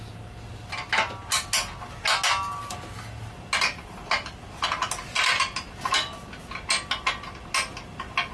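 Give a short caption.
Metal clinks and knocks of a wrench and bolts on a steel sewing-machine stand as it is bolted together: irregular sharp clicks, some ringing briefly.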